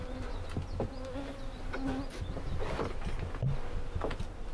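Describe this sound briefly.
Flying insects buzzing close by, their hum wavering in pitch and coming and going.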